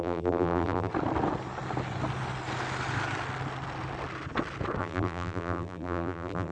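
Wind buffeting the microphone on a moving motorcycle, with the bike's engine humming steadily underneath.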